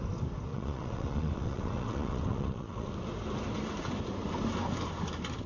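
Toyota pickup's engine running hard under power as the truck slides through a dirt rallycross course, with tyres scrabbling on loose dirt. Near the end, as it passes close, there is a crackle of spraying dirt and gravel.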